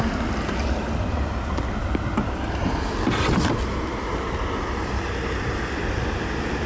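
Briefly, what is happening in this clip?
Steady wind and water noise.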